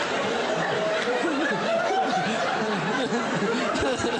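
A stand-up comedy audience laughing at a joke: many people laughing together in a steady, unbroken stretch.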